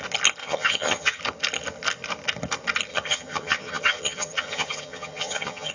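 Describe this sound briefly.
Close-miked chewing and mouth smacking.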